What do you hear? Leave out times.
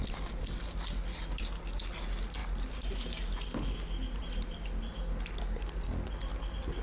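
Two people chewing and biting into egg rolls close to the microphone: an unbroken run of irregular mouth clicks and smacks.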